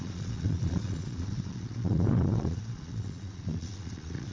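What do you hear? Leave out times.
Motorcycle engine of a tricycle running steadily while riding through traffic.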